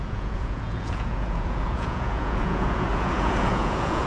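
Steady low vehicle rumble with a broad hiss, growing slightly louder and brighter about three seconds in.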